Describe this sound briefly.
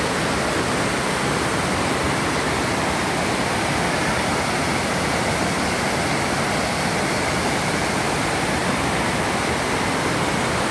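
Shallow river rushing over rocks and rapids: a steady, even hiss of running water.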